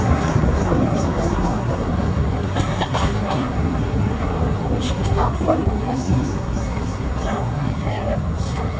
Largo da Estacao, Pinhão, Portugal - Estação, Pinhão, Portugal
Estação, Pinhão, Portugal Mapa Sonoro do Rio Douro Railway Station, Pinhao, Portugal